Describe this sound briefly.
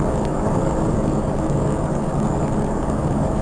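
Helicopter engine and rotor noise: a steady, loud drone.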